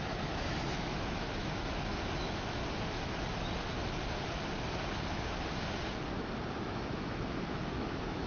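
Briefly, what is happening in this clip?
The Rhine Falls rushing: a steady, unbroken roar of heavy water.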